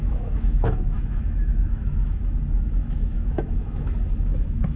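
A wooden drawer pulled open by hand, with a sharp wooden knock about a second in and a fainter knock later, over a steady low background rumble.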